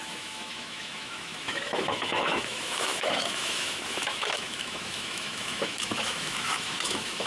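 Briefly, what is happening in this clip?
Food frying in a pan.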